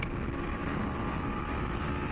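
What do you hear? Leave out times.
Yamaha R1M's crossplane inline-four with an SC Project exhaust running at highway speed, its pitch drifting slightly up and down, under a heavy rush of wind.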